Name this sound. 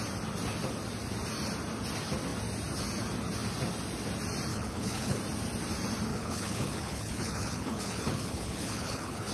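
gas burner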